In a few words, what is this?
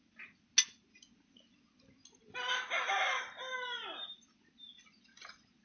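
rooster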